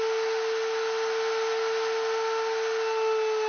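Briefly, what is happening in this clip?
Router mounted upside down under a homemade wooden router table, running with a steady high whine while its bit cuts into a wooden strip fed across the table.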